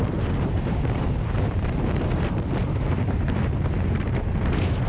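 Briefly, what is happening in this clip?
Heavy wind noise on the microphone at highway speed, over the low, steady drone of a Harley-Davidson Dyna Street Bob's V-twin engine cruising.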